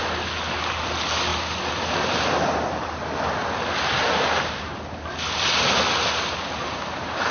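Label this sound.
sea waves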